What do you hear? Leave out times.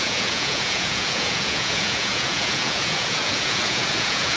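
Steady rushing of a waterfall, water cascading down a rock face and splashing onto the stones below.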